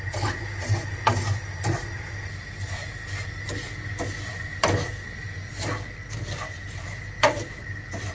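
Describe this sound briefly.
Wooden spoon stirring and scraping dry shredded kadayıf pastry as it toasts in a frying pan: irregular rustling scrapes with occasional knocks of wood on the pan. A faint steady high tone runs behind it.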